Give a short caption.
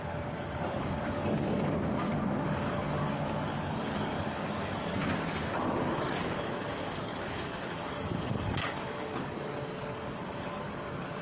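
Articulated diesel lorry hauling a shipping container approaches and drives past close by, its engine humming steadily.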